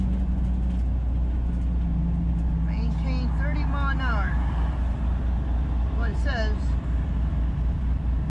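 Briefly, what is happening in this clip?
Inside the cab of a semi truck at highway speed, loaded to about 80,000 pounds: steady diesel engine and road drone with a heavy low rumble. The engine's hum shifts in pitch a few times.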